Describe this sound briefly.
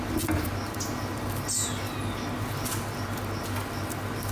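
Hand patting and smearing thin rakhal bread batter across a hot round metal griddle.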